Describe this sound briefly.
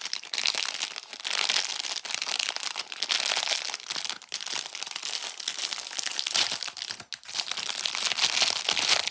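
Cardboard soap box handled and opened.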